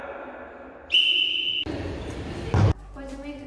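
Echoing gym sounds: the end of a shout ringing off the hall walls, a short high steady whistle blast about a second in, then a loud single thump near the end that cuts off abruptly.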